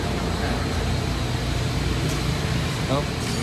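A steady low rumble of machinery, with short bits of voices about two and a half seconds in and at the very end.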